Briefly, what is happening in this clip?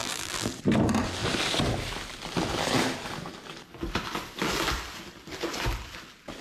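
Packaging being torn and pulled off a boxed knife sharpener: irregular bursts of ripping and rustling wrap.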